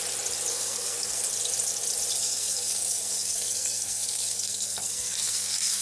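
Water-blended spice paste (turmeric, coriander) poured into hot oil in a wok, sizzling steadily as it begins to sauté, stirred with a spatula near the end.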